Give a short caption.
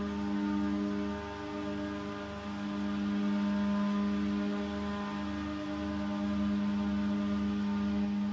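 Corrugated cardboard production line (corrugator) machinery running: a steady, loud mechanical drone made of several held tones.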